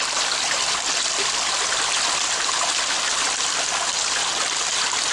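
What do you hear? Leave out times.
Small rocky forest stream babbling and splashing over stones in a steady rush.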